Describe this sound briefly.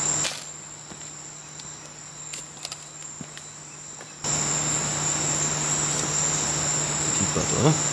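Tropical forest insects trilling: a steady, high-pitched drone with a low hum beneath.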